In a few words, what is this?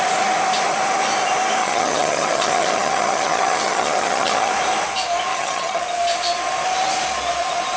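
butane torch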